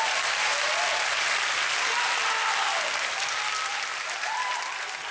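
Concert audience applauding, the applause dying away steadily.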